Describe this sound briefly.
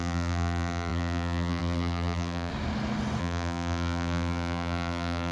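Heavy diesel engine of a tracked excavator running steadily under work, a low drone with a pulsing hum.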